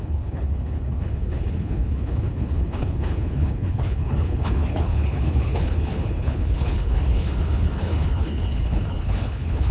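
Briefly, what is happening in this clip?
New York City subway train rumbling in, growing steadily louder as it nears.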